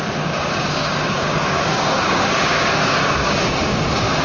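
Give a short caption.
Four-engine Airbus A340 jet airliner on final approach to land.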